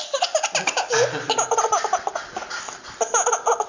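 A toddler laughing in two bouts of quick, repeated bursts, the second shorter, about three seconds in.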